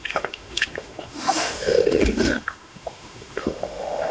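A person slurping hot soup broth, twice, drinking straight from a stainless-steel bowl, with a few light clinks of utensils against the bowl near the start.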